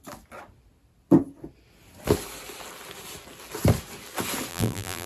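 A sharp knock, then hands rummaging in a cardboard box, with bubble wrap and cardboard rustling and a few soft thumps.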